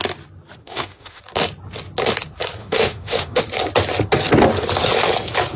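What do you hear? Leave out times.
Hands squeezing, stretching and tearing fluffy cloud slime: dense crackling and popping, with soft tearing as the slime pulls apart.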